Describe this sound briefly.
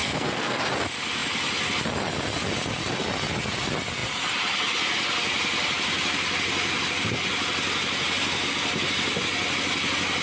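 Bandsaw mill running, its blade cutting through a block of acacia wood; the rasping cut swells and eases several times as the block is fed through and repositioned, over a steady machine hum.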